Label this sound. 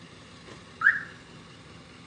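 street ambience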